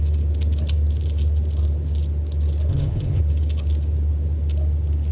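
Beads on a fidget bracelet clicking and rattling as they are fiddled with in the hand: many small, irregular clicks over a steady low hum.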